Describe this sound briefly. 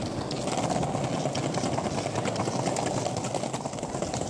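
Penny board's wheels rolling over stone paving slabs: a steady rumble broken by rapid clicks as the wheels cross the joints between the slabs.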